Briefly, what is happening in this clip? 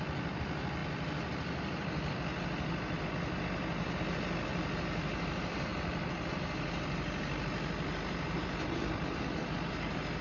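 Small crawler dozer's diesel engine running steadily, heard from the operator's seat.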